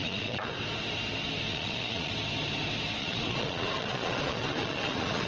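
Salvador SuperPush 300 optimizing cross-cut saw running, a steady mechanical drone with a low hum, as a board lies on its feed fence. A single sharp click comes just under half a second in.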